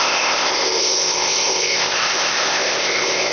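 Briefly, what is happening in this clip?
Challenger MT765B tracked tractor's diesel engine running steadily under load while pulling a three-furrow plough, with a high whine over the engine note. The sound shifts abruptly a few times as the shot changes.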